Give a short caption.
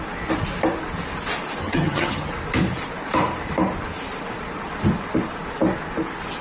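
A large knife chopping and cutting through a seer fish head on a wooden chopping block: about a dozen irregular knocks of the blade striking bone and wood.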